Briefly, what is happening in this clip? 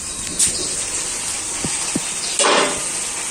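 Steel pestle pounding fermented bamboo shoot in a steel mortar.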